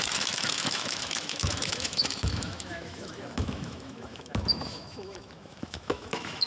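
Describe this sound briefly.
A basketball being dribbled on a hardwood gym floor, with sharp bounces and short high sneaker squeaks.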